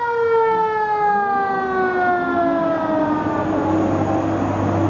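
Fire engine siren sounding one long slow fall in pitch as it winds down. The truck's engine rumble and road noise come up as it drives past near the end.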